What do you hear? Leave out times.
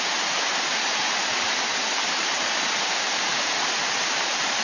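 Water of a mountain stream pouring and splashing over limestone cascade steps.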